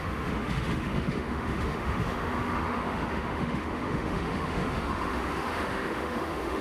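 Class 170 Turbostar diesel multiple unit running slowly into the platform, a steady rumble of its underfloor diesel engines and wheels on the rails.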